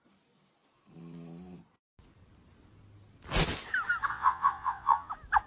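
A sleeping pet snores once, a short breath lasting under a second. After a cut, a sharp thump is followed by a rapid run of short, high, falling squeaks, about four a second.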